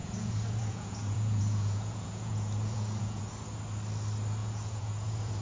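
Steady high-pitched insect chorus, like summer crickets trilling in grass, over a louder low steady hum.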